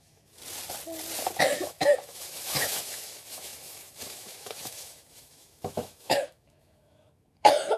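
Thin plastic shopping bags rustling and crinkling as they are handled for several seconds, then a person coughing a few times into her fist near the end.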